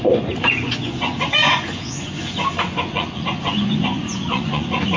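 Free-range village chickens clucking quietly, a few short calls spread through.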